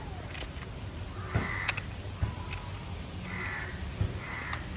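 Kitchen scissors snipping the fins and tail of a large tongue sole, a few sharp clicks, the loudest about two seconds in. Crows caw three times in the background.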